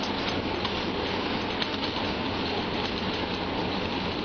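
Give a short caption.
Boat engine running steadily, a low drone under a loud, even rushing noise.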